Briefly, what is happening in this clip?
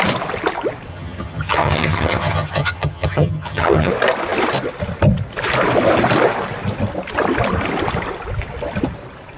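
Paddling a Wenonah canoe: paddle strokes swishing and splashing in the creek water, with a few sharp knocks along the way.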